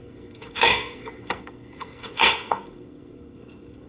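A knife slicing through an onion and striking a plastic cutting board: two sharp chops about a second and a half apart, with a few light ticks between.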